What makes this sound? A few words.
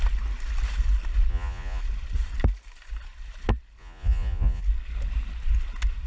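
rifle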